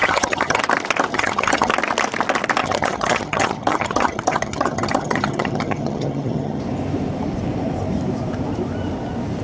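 Applause, with separate hand claps heard distinctly, for about six seconds, thinning out and then stopping. A low, steady street background remains afterwards.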